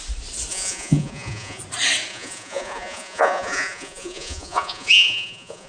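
Scattered small knocks, clicks and rustles in a quiet hall, with a louder knock about three seconds in and a short high squeak that falls in pitch about four and a half seconds in.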